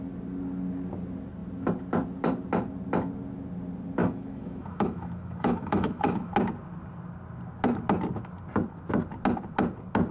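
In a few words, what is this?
impacts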